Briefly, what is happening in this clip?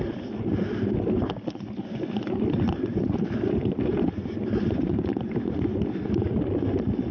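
Mountain bike ridden over a dirt singletrack, heard through an on-board action camera: steady wind rush over the microphone with frequent rattles and knocks as the bike bounces over the rough trail.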